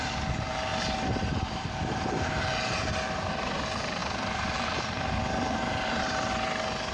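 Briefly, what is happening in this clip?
Rescue helicopter running, a steady engine drone with a constant high two-note whine and a pulsing rumble, over rough sea and wind on the microphone.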